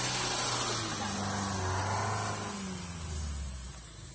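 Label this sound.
car engine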